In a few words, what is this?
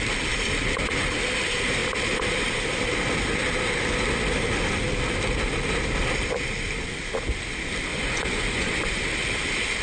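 wind and waves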